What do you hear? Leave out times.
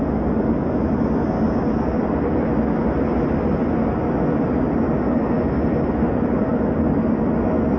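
Steady jet engine noise heard inside an airliner cabin, an even drone that does not change.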